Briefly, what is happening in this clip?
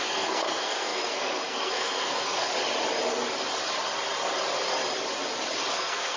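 Dyson DC18 Slim upright vacuum cleaner running steadily: a constant motor whine over the rush of air.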